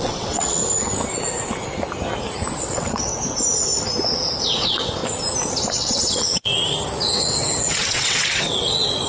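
Birds chirping and calling over a steady background hiss, with short high chirps and trills scattered through. A brief noisy burst comes about seven and a half seconds in.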